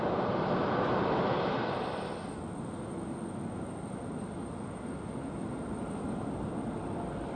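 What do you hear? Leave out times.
Boeing 777 jet engines at takeoff thrust, a loud steady roar as the airliner rolls and lifts off.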